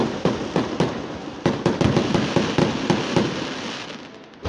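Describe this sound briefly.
Finale of a fireworks display: dense volleys of exploding shells and crackling.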